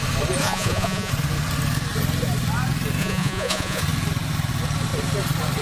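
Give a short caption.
Small motorcycle engines idling steadily, with people talking in the background.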